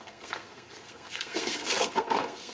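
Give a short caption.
Folders, papers and small objects being handled and packed into a file box.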